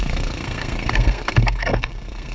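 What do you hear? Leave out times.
Wind rumbling on the microphone and water rushing and splashing as an inflatable banana boat is towed at speed over choppy sea.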